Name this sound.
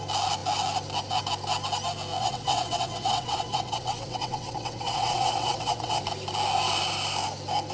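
surgical drill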